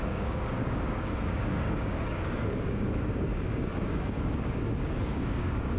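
Car driving at speed: steady engine and tyre-on-road noise.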